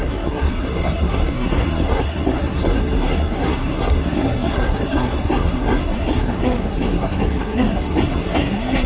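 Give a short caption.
Freight train wagons (tank cars, container flats and hopper wagons) rolling past: a steady rumble of steel wheels on rail with regular rhythmic clicking of the wheels over the track.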